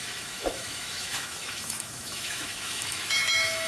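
Tap water running and splashing into a plastic tub as clothes are washed by hand. There is a single knock under a second in, and near the end a steady high tone sounds for about a second, the loudest thing here.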